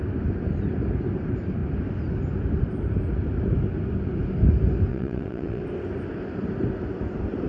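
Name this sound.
outdoor ambience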